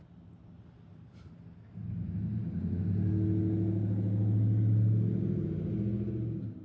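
A motor vehicle's engine running, loud from about two seconds in with a steady low drone, then fading away near the end.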